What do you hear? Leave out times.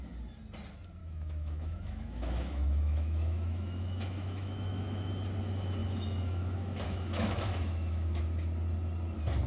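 LNG-powered Peterbilt 320 garbage truck with an Amrep automated side loader: the engine revs up and down again and again as it drives the hydraulic arm and moves between stops. Two short air-brake hisses and a few sharp knocks from the carts being handled.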